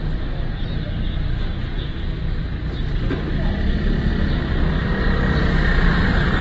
蔬菜公園, Nangan Township - Morning in the park
Morning in the park, Birds singing, Traffic Sound, Vegetables are grown throughout the park
連江縣, 福建省 (Fujian), Mainland - Taiwan Border, 15 October 2014, 06:36